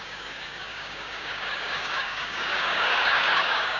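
Live audience laughing, building up to a peak about three seconds in and then easing off.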